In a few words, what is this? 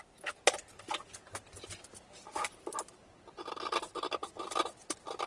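scissors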